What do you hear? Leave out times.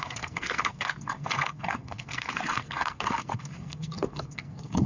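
Silicone spatula pressing and scraping thick blended black grape pulp through a stainless steel mesh strainer.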